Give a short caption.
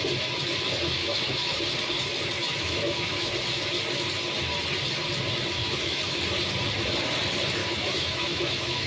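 Steady, even hiss like sizzling from a small popcorn machine's pan, with a faint constant hum under it.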